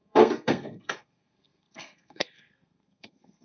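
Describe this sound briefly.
Metal briefcase being handled.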